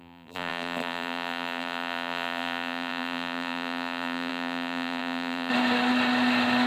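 Electric kitchen blender switched on about half a second in, then running steadily with a constant hum as it purées red grapes and water into juice.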